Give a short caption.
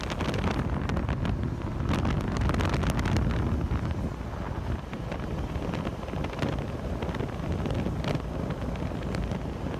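Wind buffeting the microphone of a red powerboat running at speed across open water, over the steady drone of its engine and the rush of water along the hull.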